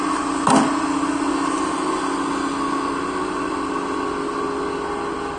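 Steady low hum with a faint hiss, like room or mains hum, broken about half a second in by one sharp click.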